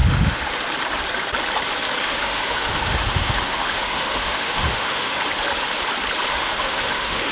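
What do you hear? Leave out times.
Small waterfall and hill stream splashing and trickling over rocks.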